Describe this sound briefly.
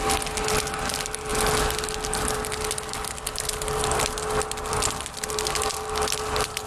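Dry ditch grass and weeds burning, with dense, irregular crackling and popping over a steady hum.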